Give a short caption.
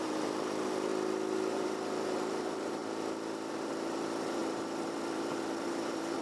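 Car engine and road noise heard from inside the cabin while driving.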